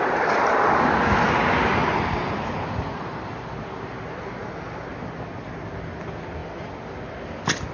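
A vehicle passing by: a noise that swells over the first second or so and fades away by about three seconds in. A single sharp click comes near the end.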